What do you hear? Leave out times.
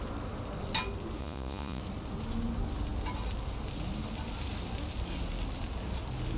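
Korean vegetable pancakes sizzling steadily in oil on a large round flat griddle.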